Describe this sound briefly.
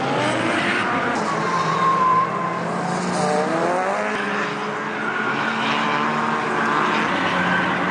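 Drift cars' engines revving up and down, more than one at a time, with tyres skidding and squealing as they slide through the corner.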